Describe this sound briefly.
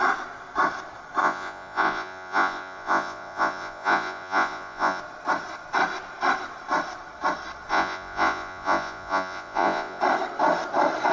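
Steam-exhaust chuffs from the sound decoder of a Gauge 1 DR Class 52 steam locomotive model, played through its loudspeaker over a steady hiss.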